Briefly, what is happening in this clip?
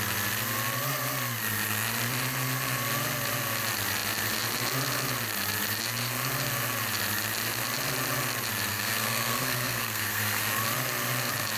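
Parrot AR.Drone v1 quadcopter in flight, its four electric motors and geared propellers running up close to the hull-mounted camera.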